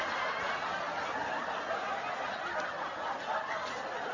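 Laughter from several people, holding an even level.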